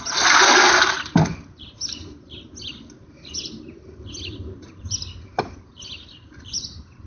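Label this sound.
door impacts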